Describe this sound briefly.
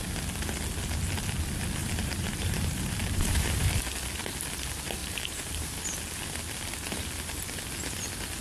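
Rain falling on a puddle and wet gravel: a steady hiss of patter with scattered sharper drop hits.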